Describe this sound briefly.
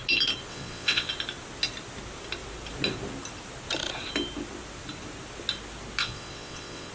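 Metal corkscrew with a wooden handle clinking and knocking against the inside of a glass bottle as the bottle is tilted and turned.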